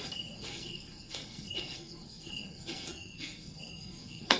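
Crickets chirping in short high chirps, about two a second, over a steady faint hiss. A few sharp clicks and cracks come through, the loudest near the end.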